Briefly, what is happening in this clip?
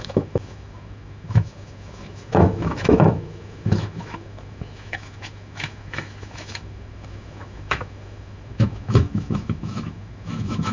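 A spanner and the metal parts of a motorcycle headlight and instrument-cluster bracket being unbolted and handled on a workbench: scattered clicks, rattles and knocks, a few of them sharp, over a faint steady low hum.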